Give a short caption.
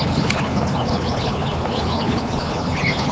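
Several small birds singing and chirping over one another, quick short notes that keep going throughout, over a steady low hum.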